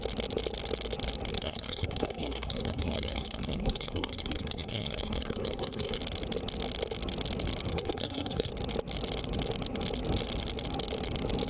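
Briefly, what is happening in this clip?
Mountain bike rolling along a gravel and dirt track: a steady rumble and rattle of tyres and bike, with wind rushing over the camera's microphone.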